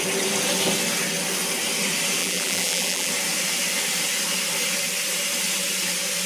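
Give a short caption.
Kitchen tap water running into a stainless steel sink while hands rub and rinse live land snails in a colander and bowl. There is choppy splashing and rubbing.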